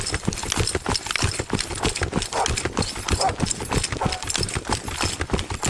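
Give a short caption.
Running footsteps on a paved road heard through a chest-worn police body camera: a quick, uneven patter of thuds with each stride as the camera jolts against the uniform.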